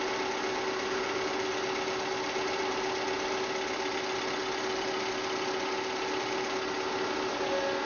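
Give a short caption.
Bosch injection-pump test bench running a four-cylinder Mercedes M-size inline diesel injection pump: a steady mechanical hum and whine.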